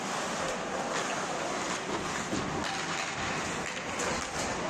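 Ice hockey play: skates scraping and carving on the ice, with sharp clacks of sticks and puck at intervals, in a steady hiss of rink noise.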